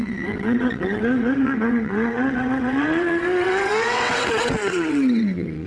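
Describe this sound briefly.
Stunt motorcycle's sport-bike engine revving up and down as it is ridden through tricks.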